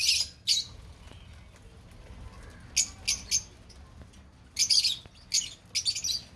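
A flock of Fischer's lovebirds giving short, shrill squawks and chirps in quick clusters: a burst near the start, three calls around the middle and a longer run over the last few seconds.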